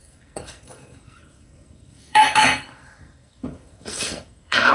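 Small steel kitchen bowl clinking twice in quick succession with a brief metallic ring, then two short scraping sounds near the end as ingredients are tipped onto mashed potato.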